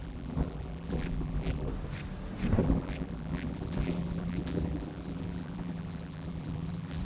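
A thunderstorm: steady rain with a low rumble of thunder that swells loudest about two and a half seconds in.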